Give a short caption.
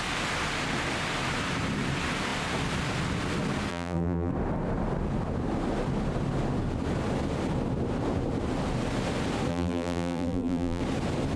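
Heavy thunderstorm rain, a dense steady hiss.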